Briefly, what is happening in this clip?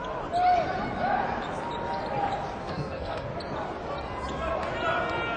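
Basketball game sound in an arena: a ball bouncing on the court amid crowd noise and voices.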